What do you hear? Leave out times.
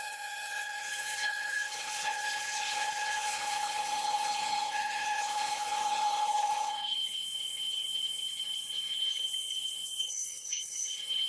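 A pneumatic brad nailer fires about ten sharp shots, often in quick pairs, nailing the wooden jig arms together.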